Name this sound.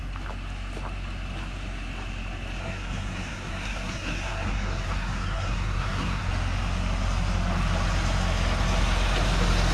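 diesel locomotive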